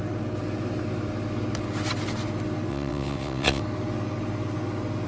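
Steady low motor hum, like a running appliance, with a few faint light crackles and one sharp click about three seconds in.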